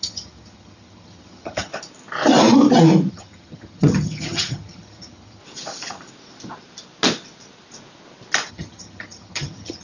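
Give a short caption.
Scattered room noise in a quiet classroom.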